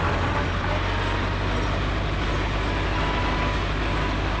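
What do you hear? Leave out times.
Ursus C-360 tractor's four-cylinder diesel running steadily as the tractor drives across the field, heard from inside its cab.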